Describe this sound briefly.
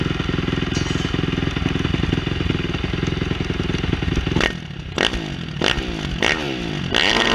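Freshly rebuilt Kawasaki KX250F's single-cylinder four-stroke engine idling steadily.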